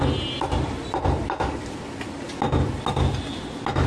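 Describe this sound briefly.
Large butcher's knife chopping goat meat and bone on a wooden chopping block.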